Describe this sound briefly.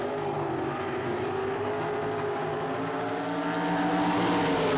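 A field of 305 winged sprint cars' V8 engines running on a dirt oval.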